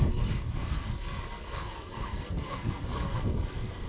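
Wind buffeting the action camera's microphone at sea, a steady rough rumble with uneven gusts.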